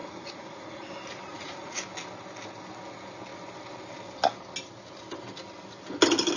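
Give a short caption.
Small clinks of a ladle against stainless-steel idli plates as batter is poured into the molds, over a low steady hiss.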